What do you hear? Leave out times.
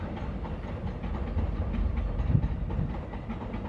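Seoul Subway Line 4 electric train running along the track, its wheels clicking over the rails.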